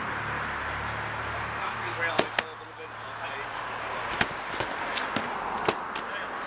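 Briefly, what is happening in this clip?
Padded boffer swords striking shields and fighters in sparring.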